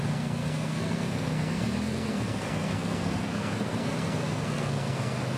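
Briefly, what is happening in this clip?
4x4 ATV engines droning and revving as they ford a shallow river, with water rushing and spraying around the wheels.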